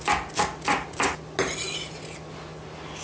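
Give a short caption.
Chopsticks tossing shredded cabbage in a stainless steel bowl, clicking against the metal in quick irregular runs.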